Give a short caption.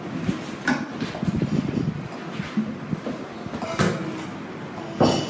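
Spoons and plates clinking and knocking at a meal table, a scatter of sharp clicks throughout, over a low murmur of indistinct voices in the room.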